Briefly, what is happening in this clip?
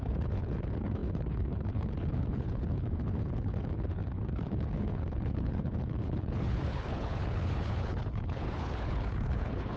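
Steady, loud wind rushing over the microphone of a Honda ADV 150 scooter ridden at about 110 km/h, with the scooter's engine running underneath.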